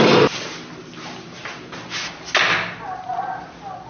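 A black wok set down onto a gas stove with a heavy clunk, then a second sharp knock about two and a half seconds in as the raw pork hock goes into the wok, with light handling knocks between.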